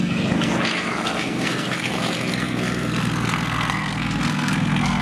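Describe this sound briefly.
Piston engine and propeller of a light airplane running at high power on a takeoff run.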